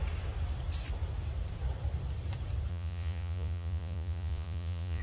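Forest insects keep up a steady high-pitched buzzing chorus at two pitches, over a low rumble, with one brief click about half a second in.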